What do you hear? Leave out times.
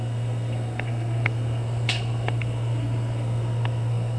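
A steady low electrical hum with a light hiss, broken by about half a dozen faint, sharp clicks.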